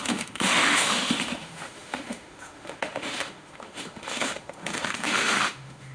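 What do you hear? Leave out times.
A clear plastic lidded box scraping, sliding and knocking on concrete as a Jack Russell terrier shoves it with its nose, in irregular bursts of scraping broken by short clicks and knocks.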